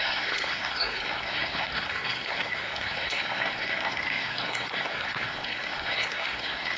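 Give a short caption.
Garden pond fountain jets and a small waterfall spilling from an upper basin, a steady splashing trickle of water into the pond.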